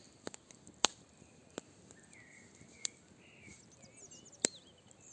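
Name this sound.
fire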